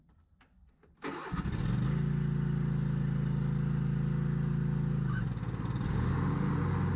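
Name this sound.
lawn tractor engine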